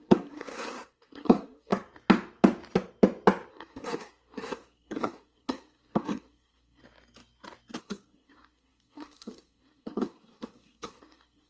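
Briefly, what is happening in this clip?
Metal spoon scraping and gouging thick freezer frost.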